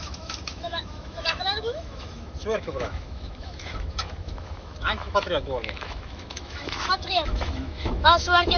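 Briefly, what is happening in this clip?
Voices talking intermittently over a steady low rumble of wind on the microphone, with a few sharp clicks and knocks.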